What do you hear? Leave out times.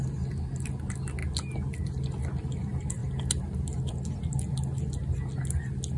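A cat chewing and lapping wet cat food from a plate: faint, irregular wet clicks and smacks over a steady low hum.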